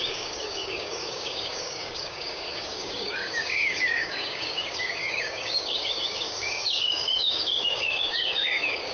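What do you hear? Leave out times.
Forest ambience: a steady high-pitched insect drone under many small birds chirping and twittering in short bursts.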